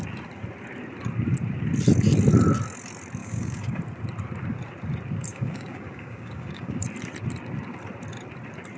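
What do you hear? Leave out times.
A bicycle being ridden, with an uneven low rumble and light clicking rattles.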